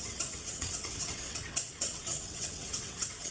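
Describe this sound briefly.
A whisk beating a liquid egg, maple syrup and milk mixture in a stainless steel mixing bowl.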